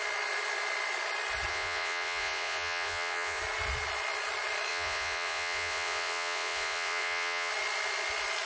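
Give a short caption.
Corded electric long-reach hedge trimmer running steadily, a motor whine with the buzz of its reciprocating blades.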